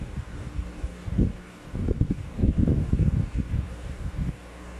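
A circuit board being pushed and shifted into a sheet-metal monitor chassis by hand, giving a run of low knocks and scrapes, thickest in the middle, over a faint steady low hum. The board is a tight fit.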